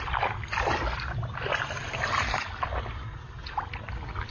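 Water sloshing and splashing in irregular bursts over a steady low rumble. The splashes thin out and grow fainter over the last second or so.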